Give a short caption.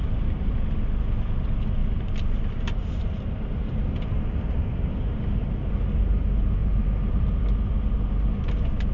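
DAF XF truck's diesel engine running steadily on the road, a continuous low rumble with tyre and road noise, and a few brief sharp clicks or ticks scattered through it.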